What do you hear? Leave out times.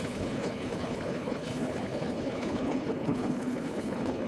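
Electric multiple-unit passenger train passing, its wheels clicking over the rail joints with a steady hum beneath.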